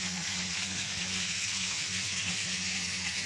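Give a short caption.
A pump set running steadily, with water pouring out in a constant rush over a low, even hum.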